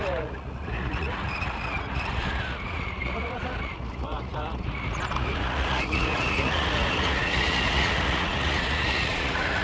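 Strong wind rushing over the camera's microphone in paraglider flight, a steady low buffeting, with a high steady whistling tone over the second half.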